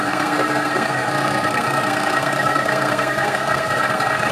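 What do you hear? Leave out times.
TOS FNK25A milling machine running, its face-mill cutter skimming the deck of an aluminium GM three-cylinder cylinder head under a coolant mist spray: a steady machine hum with several held tones.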